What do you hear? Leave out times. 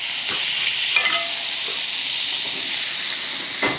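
Eggs frying in a cast-iron skillet on a propane camp stove, sizzling hard because the pan is a little too hot for the egg, with spatula scrapes and a few metal clinks.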